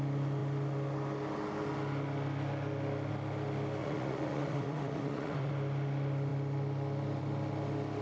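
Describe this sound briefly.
Tractor engine and PTO-driven 12-foot Woods Turf Batwing rotary mower running steadily while mowing tall, damp grass, a constant drone that wavers briefly a few times.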